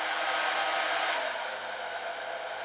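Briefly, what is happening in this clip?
Electric hair dryer running with a steady blowing hiss and a faint motor hum.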